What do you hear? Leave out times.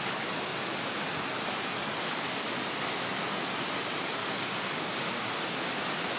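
Cusarare Falls, a tall waterfall pouring down a rock face and crashing into its pool: a steady, unbroken rush of water.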